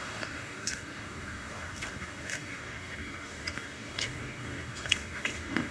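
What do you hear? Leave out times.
Eating with the fingers: small wet clicks and squelches of rice being mashed into lentil dal on a plate, with chewing and lip smacks.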